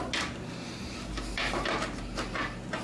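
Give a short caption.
Clear plastic lid and top tray of a Magic Mill food dehydrator being lifted, turned around and set back on the stack: a series of light, irregular plastic clicks and knocks.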